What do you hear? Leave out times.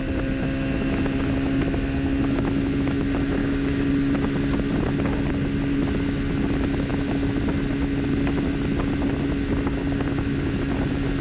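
Barton Volcano 50cc motorcycle engine running at full throttle at steady high revs while riding.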